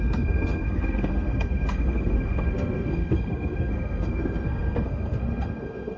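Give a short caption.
Vossloh DE 18 diesel-electric locomotive passing slowly at close range: a deep engine rumble with a steady high-pitched whine and sharp clicks of the wheels over the rail at irregular intervals.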